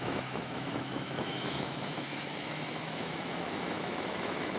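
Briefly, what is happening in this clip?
Ford Sierra RS Cosworth race car's turbocharged four-cylinder engine at full throttle, heard from inside the stripped cabin, revving up through the gears with a sharp break at each upshift and a couple of brief lifts. Wind and road noise run under it.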